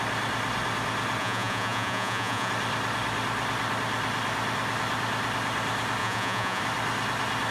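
Detroit Diesel DD15 inline-six heavy-truck diesel engine running steadily, parked, while a forced DPF regeneration is under way.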